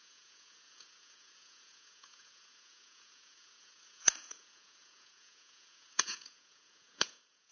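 Three sharp clicks, the first about halfway in, the next two seconds later and the last a second after that, over a faint steady hiss.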